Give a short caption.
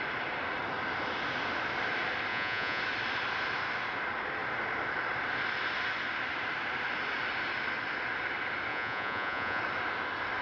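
Twin rear-mounted turbofan engines of a business jet running at low taxi power: a steady jet whine over an even hiss.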